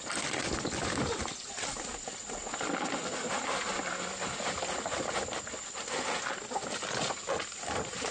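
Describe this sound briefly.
Chickens clucking, among scattered rustling and a couple of sharp knocks, over a thin steady high-pitched tone.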